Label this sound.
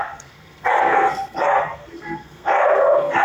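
dog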